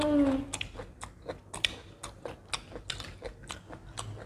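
A short hummed 'mm' at the start, then close-miked chewing of firm mango slices: a run of small crunching clicks, about three a second.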